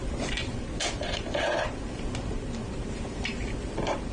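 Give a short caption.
Plastic LEGO bricks clicking and clattering as pieces are pressed onto a model and handled: a scattered, irregular series of short clicks.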